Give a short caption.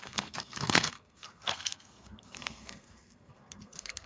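Plastic courier mailer and its inner packaging being handled and torn open by hand: a continuous crackle of crinkling plastic.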